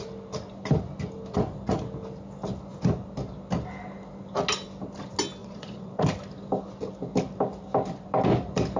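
A kitchen knife stabbing repeatedly into a raw whole chicken, its point knocking on the surface beneath. The knocks come irregularly, about two a second, the loudest just after the start and again near the end.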